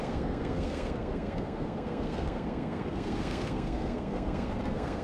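Wind buffeting the microphone over water sloshing and lapping against a Hobie fishing kayak's hull as it moves across open sea, with a few brighter splashes.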